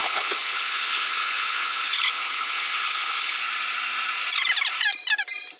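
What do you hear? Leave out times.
All-in-one kitchen machine blending a protein shake in its steel jug: a few clicks and knocks as the lid is closed.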